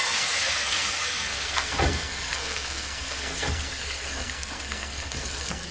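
Egg and nopal omelette sizzling in a skillet on a gas burner, the sizzle easing off a little. A couple of light knocks of a metal spatula against the pan come about one and a half and three and a half seconds in.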